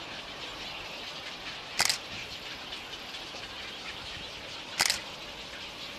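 Camera shutter firing in two short bursts of a few rapid clicks, about three seconds apart, over a steady outdoor background hiss.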